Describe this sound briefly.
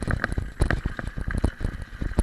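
Mountain bike rolling over a loose gravel road: the tyres crunch on the stones, and the bike and its camera mount rattle and knock over the bumps.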